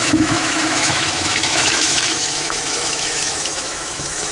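Hot pasta water pouring from a pot through a colander into a steel caravan sink, with the cold tap running alongside to cool the boiling water going down the drain. The splashing gradually eases off toward the end.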